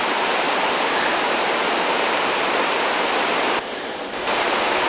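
Steady, even background hiss of an outdoor recording, dropping briefly just under four seconds in, where the shot changes.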